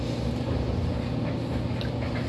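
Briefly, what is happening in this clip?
Steady low room hum with faint, scattered mouth clicks and crunches from a man chewing raw onion.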